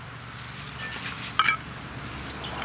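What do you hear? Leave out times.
Fiskars hatchet chopping paddlefish pieces on a wooden cutting board.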